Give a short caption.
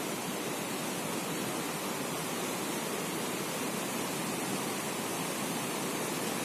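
The Ganga (here the Bhagirathi) rushing in a turbulent, foaming torrent.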